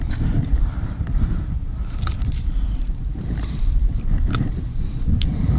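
Steady low rumbling wind and handling noise on a chest-mounted camera's microphone, with a few light clicks scattered through it.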